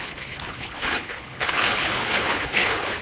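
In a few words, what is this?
plastic sheeting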